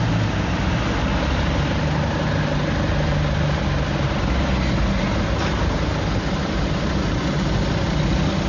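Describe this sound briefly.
Car engines idling, a steady low hum.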